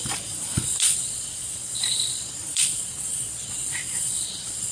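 Two sharp electric sparking snaps, about a second and three quarters apart, from a fan capacitor discharging across its own leads after a moment's charge from the mains. A crisp pop like this is the sign that the capacitor stores charge and is good.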